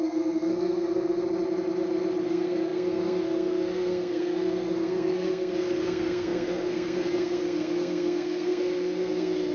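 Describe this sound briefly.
Mini quadcopter's brushless motors and propellers, heard from the onboard camera: a steady buzzing hum whose pitch wavers with throttle.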